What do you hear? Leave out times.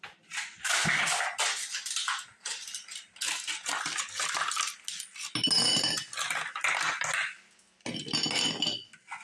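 Ice cube tray being twisted and handled, with ice cubes knocking and clattering into a glass mason jar.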